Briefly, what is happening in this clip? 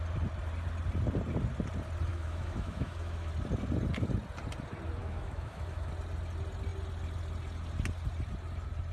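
BMW 325i's 2.5-litre inline-six (M20) idling steadily, a low even hum.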